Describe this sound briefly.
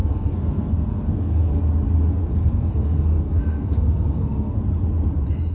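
A car's interior while driving on a road: a steady, loud low rumble of engine and tyre noise.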